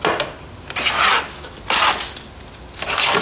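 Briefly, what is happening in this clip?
Japanese plow plane (motoichi-jakuri-ganna) with a fence, cutting a groove along a wooden board in repeated push strokes. There are about ten scraping strokes; the first two are the loudest, and the rest are shorter and lighter.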